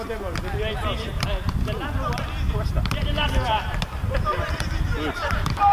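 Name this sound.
football kick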